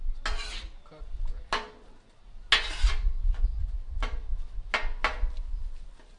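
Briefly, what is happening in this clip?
A metal spatula chopping and scraping ground beef on a Blackstone griddle's steel cooktop: irregular sharp taps and clicks of the blade on the steel, with a few longer scrapes. A low rumble comes and goes underneath.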